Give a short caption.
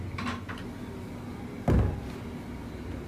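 Three thumps over a steady low hum.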